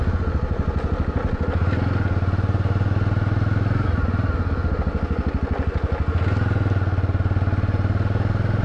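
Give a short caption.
Motorcycle engine running while riding, its pitch shifting up and down several times as the throttle changes.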